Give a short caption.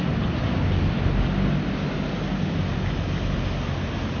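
Low, steady drone of a passing canal boat's engine, heard under wind rumbling on the microphone.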